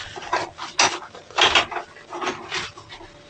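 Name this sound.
shaving brush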